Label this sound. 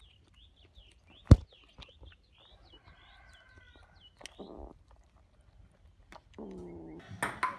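ping-pong ball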